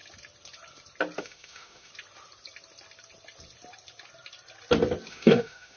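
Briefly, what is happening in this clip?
Water dripping and splashing, with scattered knocks and clatter.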